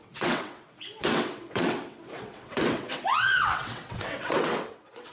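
Latex balloons bursting one after another as they are sat on: about six sharp pops, roughly a second apart. A brief high squeal rises and falls a little past halfway.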